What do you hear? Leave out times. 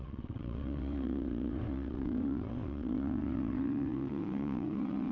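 2024 GasGas EC350F's single-cylinder four-stroke engine ridden hard, revving up and down with the throttle through the turns and straights, its pitch rising and falling again and again.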